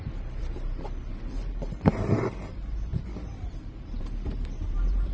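Embroidery needle and stranded cotton thread being pulled through taut, heavy unbleached cotton canvas in a hoop while working buttonhole stitch. A sharp click a little past one and a half seconds in, then about half a second of rasping as the thread draws through the cloth, with faint ticks of needle and fingers on the fabric.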